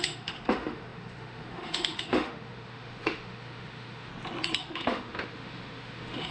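Ratcheting pipe threader being cranked to cut threads on a 1/2-inch steel pipe: clusters of sharp metallic ratchet clicks about every two seconds as the handle is swung through its strokes.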